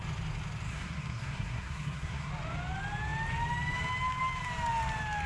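Heavy diesel ten-wheel truck rumbling as it pulls away, with a siren-like whine that rises for about two seconds from about two and a half seconds in, then slowly falls.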